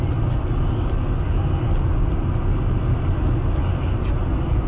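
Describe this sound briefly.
Steady engine and tyre noise of a car cruising at about 80 km/h, heard from a dashcam inside the cabin, with scattered light clicks.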